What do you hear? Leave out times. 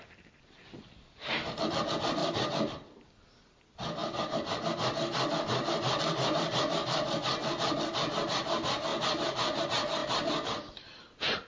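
Japanese ryoba pull saw cross-cutting a pine bench leg: runs of quick rasping strokes, broken by several short pauses. A few sharp clicks fall in the pauses.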